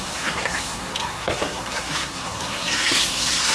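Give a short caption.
Water swishing and trickling in repeated strokes as a pole-mounted pool cleaning head is swept through the pool water.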